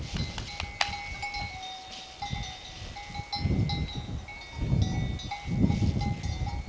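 A livestock bell clanking on and off, ringing clearly in short repeated strokes, over louder low rumbling bursts.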